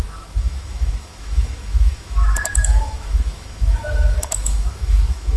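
Computer mouse button clicking in quick pairs, three times, over a steady low hum. The clicks place the ends of wires in a circuit-drawing program.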